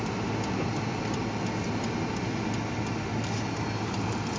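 Steady engine and road noise inside a moving car's cabin, with a constant low hum.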